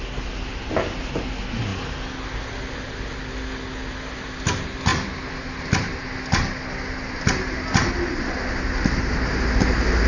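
Pneumatic wire terminal crimping machine running with a steady hum, then six sharp clacks in three close pairs from about halfway in as the crimping press cycles.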